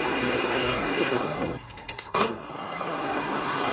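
Metal lathe running under power with a steady whir and a faint high whine, taking a light scratch pass to check an 11 TPI thread setting. Just under two seconds in the noise drops for a moment, then a sharp click, and the lathe runs on.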